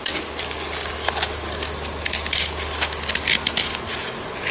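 Small knife blade shaving thin curls off a dry stick to make a feather stick: a series of short, faint scraping cuts, with a sharper click just after the start.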